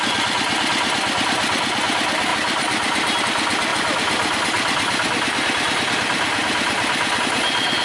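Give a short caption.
Vehicle engine idling close by, a steady, fast clatter that does not change.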